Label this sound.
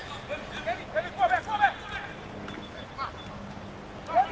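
voices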